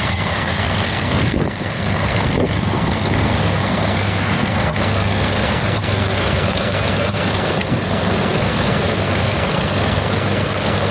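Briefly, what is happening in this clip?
Avro Lancaster's four Merlin V12 engines running at taxi power, a loud steady drone as the bomber taxis past on grass.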